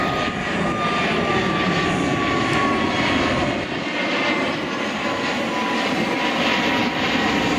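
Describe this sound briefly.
Twin-engine jet airliner climbing out after take-off.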